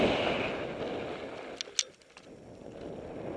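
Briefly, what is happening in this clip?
Wind rushing over a bike-mounted action camera's microphone, mixed with tyre and trail noise from a mountain bike riding dirt singletrack. It swells.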